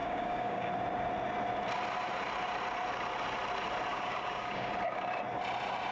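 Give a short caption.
Floor-standing drill press running steadily with a constant motor whine while its spade bit bores a row of holes in a wooden 2x rail, one after another.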